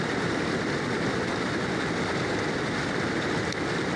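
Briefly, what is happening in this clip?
Barron Falls in flood, a huge volume of brown floodwater pouring over the rocks and down the falls: a loud, steady rushing roar.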